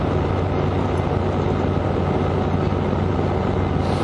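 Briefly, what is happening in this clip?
Orion V city bus's diesel engine running at a steady note, with a few faint clicks.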